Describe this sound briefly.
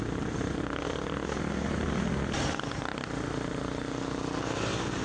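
Motorcycle engines running on the move: the riding bike's engine under way with a steady rush of wind noise.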